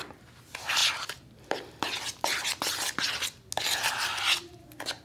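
A spoon stirring a thick sour cream dip in a bowl, with wet scraping and small clicks against the bowl in quick, irregular strokes.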